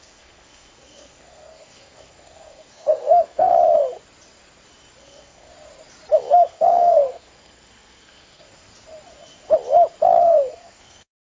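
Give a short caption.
Spotted dove (Streptopelia chinensis) cooing.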